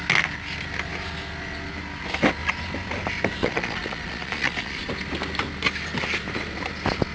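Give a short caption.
Irregular clicks and knocks of a plastic car bumper cover and its fixing screws and clips being handled and pressed into place. A steady low hum runs underneath.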